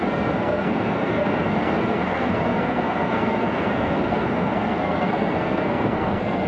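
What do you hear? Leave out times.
Cabin noise of a Keikyu 600-series electric train running at speed: a steady rolling rumble with a thin high whine that drifts slowly lower in pitch.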